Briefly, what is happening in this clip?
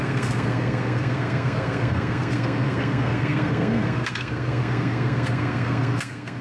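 Small crackles and clicks of a yellow onion's dry skin being peeled off by hand with a paring knife, over a constant low hum and low voices.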